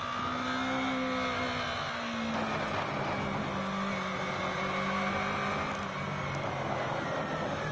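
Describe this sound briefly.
A 2016 Yamaha R3's parallel-twin engine running as the bike is ridden, its pitch rising and falling several times as the rider speeds up and slows, with a steady rush of wind noise.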